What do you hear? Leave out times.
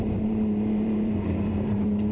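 BMW E36 M3's 3.0-litre straight-six, heard from inside the cabin, running hard at high revs.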